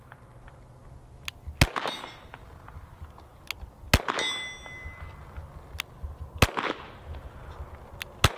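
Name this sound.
pistol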